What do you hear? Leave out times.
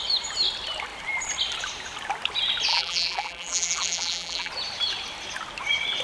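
Nature-sound recording of several birds singing and chirping in short, overlapping phrases, over the steady rush of running water.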